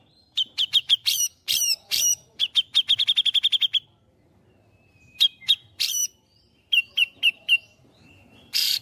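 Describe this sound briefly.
Grey-cheeked bulbul (cucak jenggot) singing.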